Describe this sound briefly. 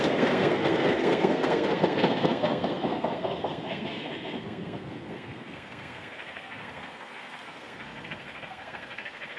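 Narrow-gauge steam train with a string of wagons approaching and passing, its wheels clattering over the rail joints.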